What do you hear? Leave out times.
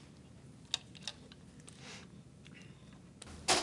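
Pens and paper being handled while forms are signed: scattered short clicks and scratches.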